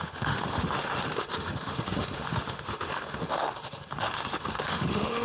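Sand-rail dune buggy being push-started along a paved road: tyres rolling and shoes scuffing on the road, with uneven crackling and knocks. Past four and a half seconds in, a drawn-out tone rises and holds.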